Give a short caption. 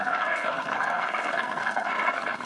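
Hand-turned stone quern grinding dried corn into flour.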